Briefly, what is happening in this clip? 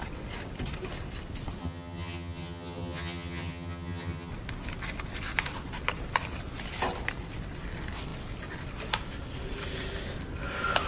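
Folded origami paper rustling and crinkling faintly as hands handle and press the paper pieces together.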